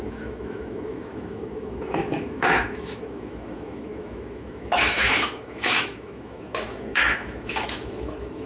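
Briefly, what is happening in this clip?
Hard plastic toy kitchen pieces, a toy cup and a toy ice cream cone, handled and set down on a table: irregular light clicks and taps.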